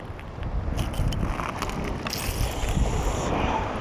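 Wind buffeting the microphone, with scattered clicks and crunching of loose seashells from about a second in, loudest near the middle.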